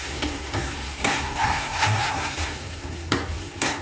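A metal slotted spatula stirs and scrapes thick masala paste around a kadai while the masala sizzles as it fries. The spatula knocks and scrapes sharply against the pan a few times, once about a second in and twice near the end.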